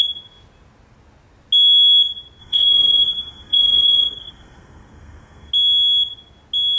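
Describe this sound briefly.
Smoke alarm beeping in the three-beep emergency pattern.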